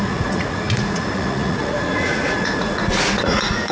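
A few light clinks and knocks of glass and metal kitchenware over a steady low hum, as cooking oil is poured from a glass bottle into an aluminium kadai.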